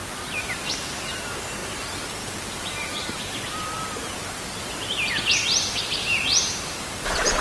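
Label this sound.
river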